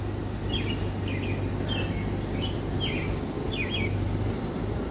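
Low steady hum of honeybees swarming over an open brood frame, with a bird chirping about eight times in quick short calls in the background from about half a second in.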